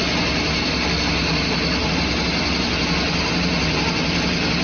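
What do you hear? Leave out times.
Belt-driven nixtamal corn mill (molino de maíz) running steadily, grinding cooked corn into masa.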